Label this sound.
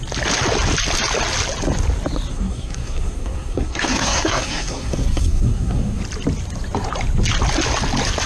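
fish splashing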